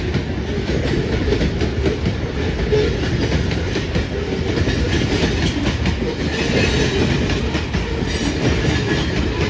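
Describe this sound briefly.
Freight train of covered hopper cars rolling past at close range. Steel wheels clatter over the rail in a steady repeating rhythm, with constant rumble underneath.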